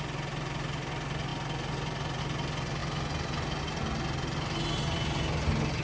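Mahindra 555 DI tractor's diesel engine running steadily at idle, getting slightly louder about five seconds in.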